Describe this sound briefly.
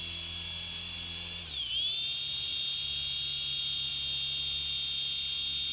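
Small coaxial-rotor toy RC helicopter flying, its motors and rotors making a steady high-pitched whine.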